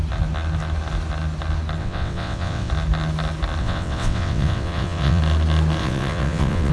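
Chairlift running as the chair rides along the haul cable: a steady low hum with faint clicking over it.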